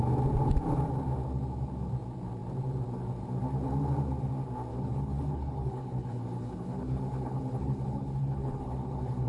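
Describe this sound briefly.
Electric motors and propellers of a radio-controlled aircraft running steadily, picked up by its onboard camera together with rushing air.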